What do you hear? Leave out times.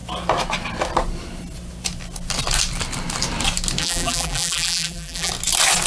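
Foil wrapper of a 2020 Panini Legacy Football card pack being torn open by hand, crinkling and crackling.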